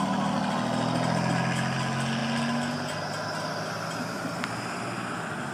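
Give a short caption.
Cars and pickup trucks moving off across a railroad crossing as the gates lift, with tyre noise.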